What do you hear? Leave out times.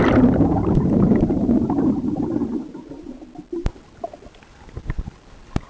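Seawater rushing and bubbling around a microphone plunged under breaking waves.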